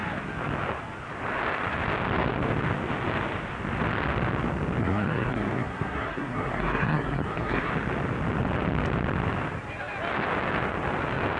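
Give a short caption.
Burning airship wreckage on an old newsreel soundtrack.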